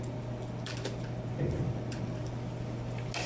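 A few faint clicks from a computer key or mouse, the sharpest one near the end as the slide is advanced, over a steady low electrical hum.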